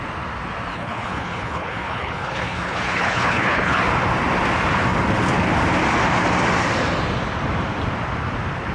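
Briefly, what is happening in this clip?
Low, steady drone of a Transnet Class 36 diesel-electric locomotive's engine as it approaches slowly hauling a short freight.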